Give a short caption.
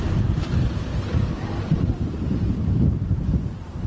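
Classic cars driving slowly past at low speed one after another, their engines running, with wind buffeting the microphone.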